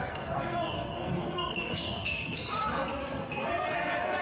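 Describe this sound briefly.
A basketball being dribbled on a hardwood gym floor, the bounces echoing in the hall, under a steady mix of players' and spectators' voices.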